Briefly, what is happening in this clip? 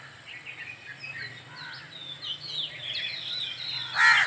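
Birds calling outdoors, a string of short, harsh, repeated calls with lighter chirping between them.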